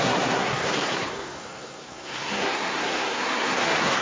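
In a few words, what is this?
ocean waves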